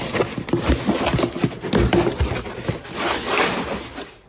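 Cardboard product box being opened by hand: scraping and rustling of cardboard, with two sharp snaps close together about two seconds in as the lid comes free, then a longer rustle of the flaps and contents.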